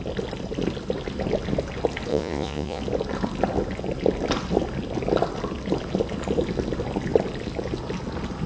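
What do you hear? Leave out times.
Thin catfish curry bubbling in a metal pan.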